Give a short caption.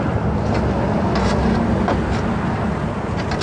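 Aviation tin snips cutting thin aluminum flashing in short, irregular clipped strokes, with the sheet clanking and rattling as it is handled.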